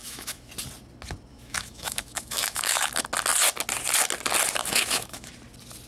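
A stack of Topps Heritage baseball cards being flipped through by hand, cardboard sliding and rubbing against cardboard in quick rustles and flicks, busier and louder from about halfway through.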